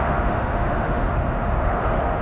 berlin, bundesplatz: unter autobahnbrücke - the city, the country & me: under motorway bridge
strange and unfriendly place: unlighted parking under motorway bridge
the city, the country & me: april 10, 2013